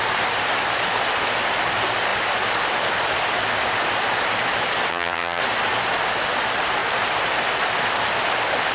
This is one of the coldest places of Foia, a place called Barranco do Preto. Here, we can hear a small brook reverberating in the valley.
This is one of the first field recordings of my girlfriend.
She used the ZOOM H6 as a recorder and the MS mic of it. She also used the shotgun mic - The T.Bone EM9900.
My girlfriend used the shotgun for details and the ZOOM H6 mic for the ambient.
This sound is the composition of the two recorded tracks.
Hope you like it.
26 December 2014, ~18:00